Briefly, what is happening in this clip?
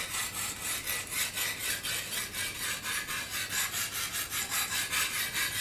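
Oiled 280-grit honing stone of a Lansky guided knife-sharpening system stroked quickly along a kitchen knife's edge.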